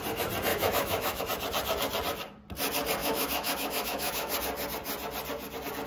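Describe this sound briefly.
A hand sanding block rubbed back and forth over a cured fiberglass-and-epoxy patch on the nose of a windsurf board, sanding the patch down.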